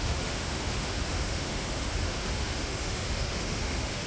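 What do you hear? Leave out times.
Victoria Falls' falling water: a steady, even roar.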